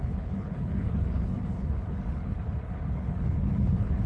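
Steady low rumble of wind buffeting an outdoor camera's microphone, mixed with the wash of surf on a rocky shore.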